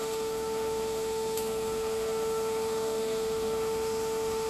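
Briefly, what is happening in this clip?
Vacuum cleaner running with a steady whine, its hose nozzle worked over foam air-filter pads.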